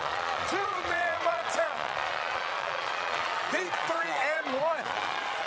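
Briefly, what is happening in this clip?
A basketball bouncing on a hardwood gym floor in sharp knocks, over the steady chatter and shouts of a crowd in a large gym.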